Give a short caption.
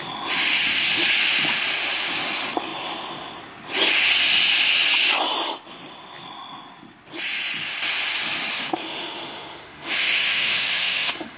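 Heavy breathing close to the microphone.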